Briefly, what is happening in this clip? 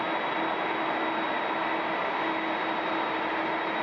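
Jet airliner engines running at taxi idle: a steady turbine whine with a high-pitched tone held over a constant roar.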